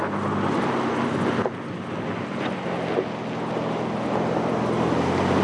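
Ford Bronco Raptor's twin-turbo V6 running steadily as the truck is driven off-road over sand, with wind on the microphone; the engine grows louder toward the end.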